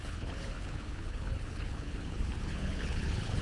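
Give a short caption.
Street noise with a motor vehicle's engine drawing closer.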